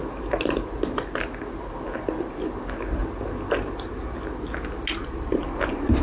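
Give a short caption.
A person chewing ayilo (calabash chalk, an edible clay) paste and crumbs, with sharp, irregular crunching clicks.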